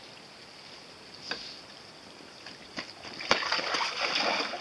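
A small toy foil boat towed on a string splashes and skims across the water. A sharp knock about three and a half seconds in is followed by about a second of splashing, with fainter clicks a little earlier.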